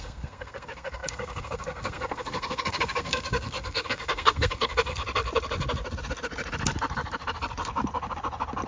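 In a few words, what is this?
dog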